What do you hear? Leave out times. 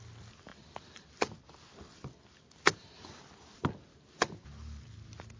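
Sharp clicks and taps of a thin wooden stick picking and scraping at the perforated metal plate of a meat grinder.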